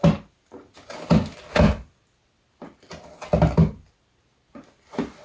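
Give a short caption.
A cardboard box knocking and scuffing as a cat shifts about inside it: about seven short, irregular thumps.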